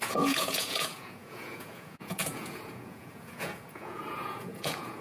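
Oil frying in a wok with a sizzle that cuts off just after the start. A quick cluster of sharp clicks and knocks follows, then a few single clicks: kitchen utensils and crumbed fried pickles clattering against a metal bowl.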